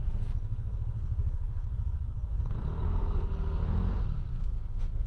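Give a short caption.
Motor scooters idling with a steady low rumble.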